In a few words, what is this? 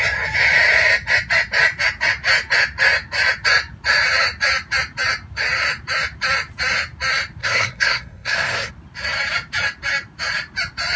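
chicken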